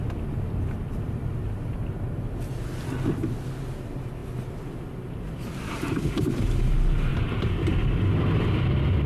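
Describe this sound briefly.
Car running and tyres rolling on a snowy road, heard from inside the cabin.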